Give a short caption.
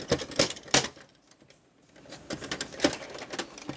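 Plastic casing of a Canon PIXMA MP287 printer clicking, knocking and rattling as it is handled and pried apart, the scanner unit and control panel being lifted. Irregular sharp clicks throughout.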